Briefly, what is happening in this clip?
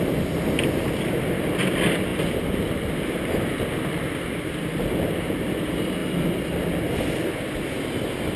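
Hong Kong double-decker tram running along its tracks, heard from its upper deck: a steady low rumble of wheels and motor, with a few light clicks.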